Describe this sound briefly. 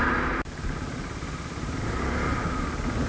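Motorcycle engine and road rumble, faint and muffled.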